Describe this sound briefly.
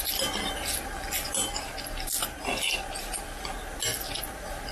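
Metal spoon scraping and clinking against a porcelain plate while scooping up rice, a handful of separate sharp clicks spread through it.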